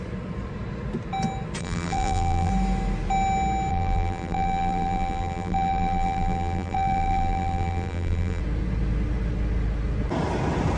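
A 2021 Dodge Journey SXT's 2.4-litre four-cylinder engine starts from the push button about one and a half seconds in and settles to a steady idle. Over the idle, the dashboard warning chime sounds one short beep and then five long beeps. Near the end the sound changes to a louder, steady rush.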